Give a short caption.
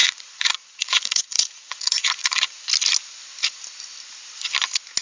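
Small metal engine parts and hand tools clinking and rattling as a Honda GX160 engine is taken apart by hand: scattered sharp clicks and clinks, each one short.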